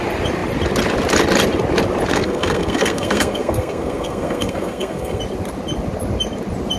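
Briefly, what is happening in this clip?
Wind rushing over the microphone and tyre noise from an electric motorcycle riding along a city street, with no engine note.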